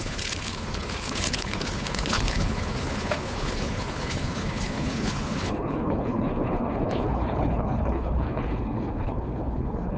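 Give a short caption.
Wind buffeting a body-worn action camera's microphone over a steady rumble of city traffic.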